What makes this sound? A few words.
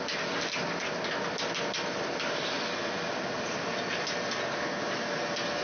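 film platter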